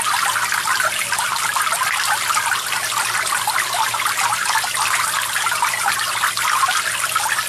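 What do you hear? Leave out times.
Small homemade tabletop water fountain running: water pours from a tilted pot into a bowl and spills from a spout into the pool below, a steady fine trickling and splashing.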